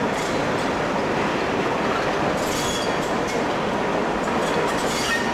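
Electric locomotive rolling slowly over the tracks with a steady rumble of wheels on rail, broken by brief high-pitched wheel squeals about three seconds in, again around five seconds and near the end.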